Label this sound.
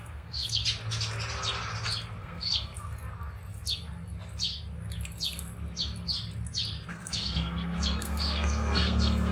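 bird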